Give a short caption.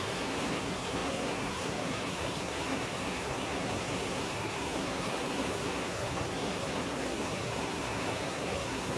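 Steady rushing of flowing water, an even, continuous noise with no breaks.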